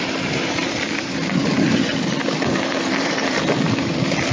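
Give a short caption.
Bicycle tyres rolling over a dirt and gravel road: a steady rough noise full of small clicks and rattles.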